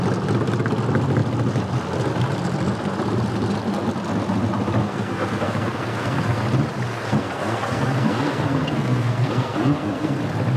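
A 100 HP mini jet boat's engine running steadily under way, with a rush of water and wind noise.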